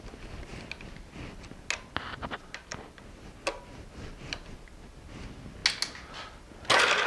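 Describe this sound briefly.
Small metal clicks and taps as a drill bit is fitted in the milling machine's drill chuck.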